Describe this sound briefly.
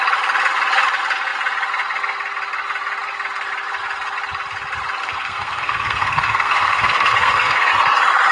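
A small motor running steadily with a grinding whir and a constant hum.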